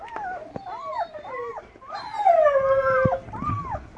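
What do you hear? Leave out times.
Week-old German Shepherd puppies crying and whining: a long run of short, high, arching squeals, some sliding down in pitch.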